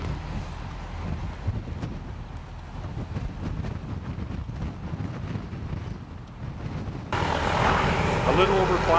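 Low, steady engine rumble of a vehicle moving alongside the runners. About three-quarters of the way through, the sound abruptly gets louder and people start shouting.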